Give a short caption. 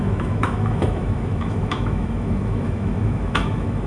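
Scattered light clicks and taps of wire ends and a plastic magnetic contactor being handled while terminals are connected, over a steady low background hum.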